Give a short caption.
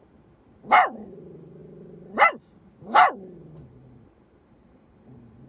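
Small dog barking inside a car.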